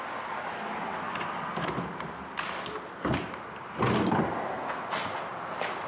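A few scattered knocks and clicks, then a louder clatter lasting about half a second around three and a half seconds in, over a steady background hiss.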